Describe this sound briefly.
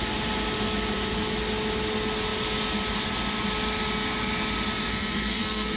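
Steady mechanical drone with a constant pitched hum over a wash of background noise, unchanging throughout.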